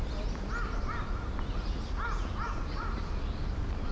Katsura Imperial Villa gardens, Kyoto - gardens sonority